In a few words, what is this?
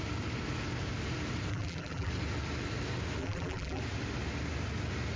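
diesel train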